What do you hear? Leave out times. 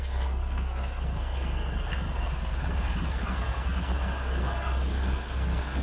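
Heavy diesel engines of a Caterpillar excavator and a Hino dump truck running as a steady low rumble.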